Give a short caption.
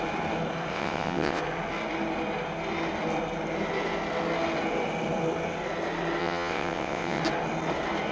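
Hand blender running steadily in a saucepan of cooked marrow, puréeing it into smooth soup.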